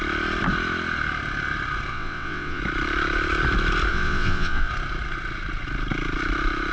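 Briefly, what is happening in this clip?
Honda CRF250X's four-stroke single-cylinder engine running on a trail, its pitch rising and falling with the throttle, with clatter and scrapes from the bike over rough ground.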